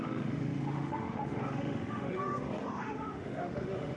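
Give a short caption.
A crowd of spectators chatters and calls out over the steady low running of a rally motorcycle's engine.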